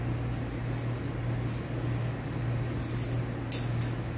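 Steady low electrical hum, with a brief rustle and then a single scissors snip through the satin ribbon near the end.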